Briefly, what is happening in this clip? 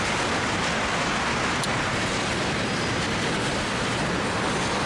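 Tank cars of a loaded oil train rolling past: a steady rumble and rush of steel wheels on rail.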